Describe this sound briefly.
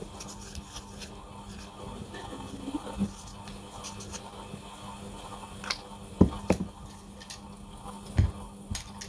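Soft, scattered rustles, scrapes and light knocks of fabric being handled and folded, over a faint steady hum.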